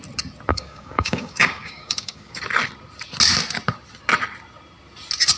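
Handling noises: a string of short clicks and brief rustles, irregularly spaced, with the loudest rustle about three and a half seconds in.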